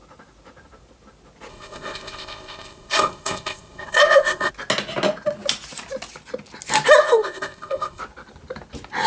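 A man's breathy, excited laughter in repeated bursts, starting about two and a half seconds in and loudest around the middle. Before it, faint snips of small scissors cutting through paper.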